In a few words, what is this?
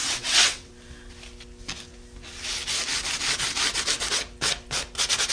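sanding sponge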